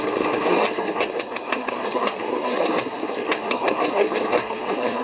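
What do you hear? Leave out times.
Vintage Deutz stationary engine running steadily, with a rapid, slightly uneven knocking beat from its firing strokes.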